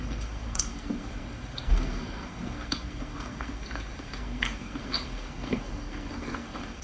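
A person chewing food quietly, with a few sharp clicks spread through it and one low thump about one and a half seconds in.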